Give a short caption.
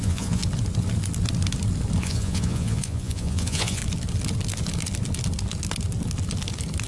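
Wood fire crackling in a fireplace: irregular sharp pops and snaps over a steady low rumble from the burning logs.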